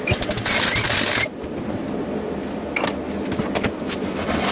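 Bench handling of small metal parts: a brief scraping rattle about half a second in, then a few sharp metallic clicks and taps as a thin metal piece is set and clamped in a small machine vise.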